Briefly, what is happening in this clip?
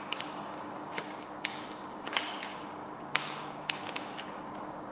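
Vinyl wrap film crackling and snapping in irregular sharp clicks as it is trimmed with a craft knife and pressed onto a brake caliper.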